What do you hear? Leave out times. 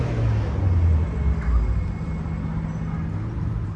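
Street traffic.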